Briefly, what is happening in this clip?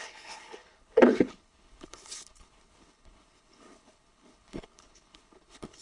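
Hands handling cardboard and paper packaging: a cardboard box drawer sliding in its sleeve, with rustling, rubbing and scattered light clicks as a hard sunglasses case and its insert are taken out. There are a few louder knocks.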